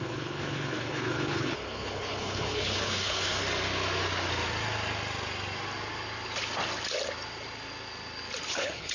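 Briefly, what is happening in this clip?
Washing-machine motor stator run as a homemade pump, humming on mains power.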